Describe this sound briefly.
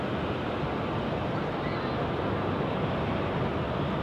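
Jet airliner's engines.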